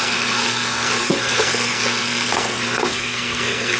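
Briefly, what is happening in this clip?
Marinated chicken pieces sizzling in hot olive oil in a saucepan as they are stirred, with the utensil knocking against the pot now and then.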